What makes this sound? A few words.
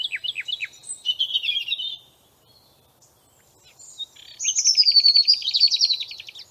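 bird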